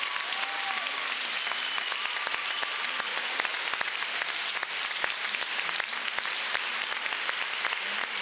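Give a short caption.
Audience applauding steadily after a concert band finishes, with a few cheers and whistles.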